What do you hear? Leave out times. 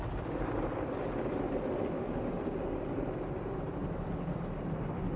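An automatic gantry car wash running over a Toyota Prius, heard from inside the cabin: a loud, steady rush of spraying water and machinery with a low rumble underneath.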